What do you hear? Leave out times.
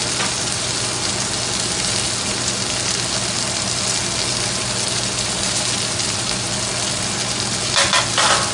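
Salmon fillets searing skin-side up in hot olive oil in a skillet, with a steady sizzle.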